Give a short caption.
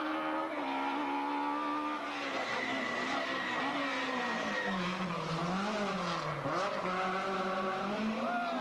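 Rally cars on a tarmac special stage, engines revving hard and dropping again as they change gear and brake for corners, one car after another with abrupt cuts between them.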